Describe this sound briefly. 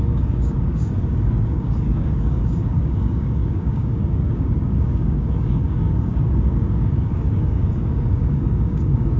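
Cabin noise of a Boeing 737 MAX 8 with CFM LEAP-1B engines landing, heard from a window seat: a steady loud rumble of airflow and engines on short final.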